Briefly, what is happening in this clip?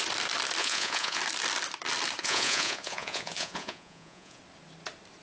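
Anti-static plastic bag crinkling and crackling as a graphics card is slid out of it by hand.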